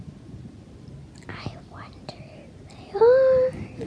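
A girl's voice: faint whispering about halfway through, then a short, louder pitched voice sound near the end, held for about half a second, rising slightly before levelling off.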